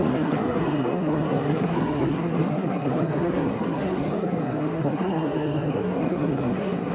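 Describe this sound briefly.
R160 subway train running along the rails, a steady loud rumble of wheels on track.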